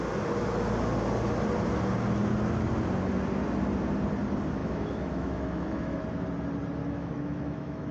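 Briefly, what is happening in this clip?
A motor vehicle passing on the road.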